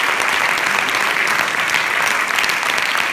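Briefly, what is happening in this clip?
An audience applauding steadily, a dense clatter of many hands clapping at once.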